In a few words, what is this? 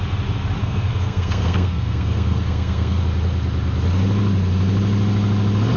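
buggy engine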